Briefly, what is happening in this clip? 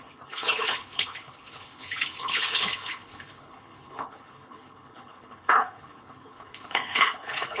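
Kitchen clatter of dishes, pots and utensils in several irregular bursts, mixed with the sound of water.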